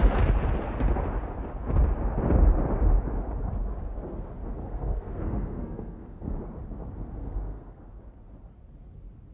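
Deep rolling rumble of thunder, already going and swelling again about two and a half seconds in, then slowly dying away until it is faint by the end.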